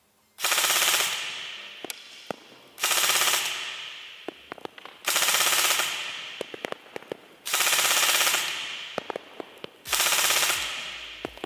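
Evolution Airsoft MK18 Mod 1 CarbonTech electric airsoft rifle (V2 gearbox) firing full auto: six short bursts, each about two-thirds of a second, roughly every two and a quarter seconds. Each burst echoes and fades in a large empty hall, and scattered sharp ticks follow.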